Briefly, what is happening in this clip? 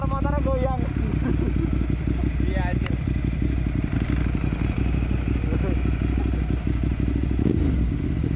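Ducati motorcycle with a Termignoni exhaust idling steadily with a deep, even rumble while stopped.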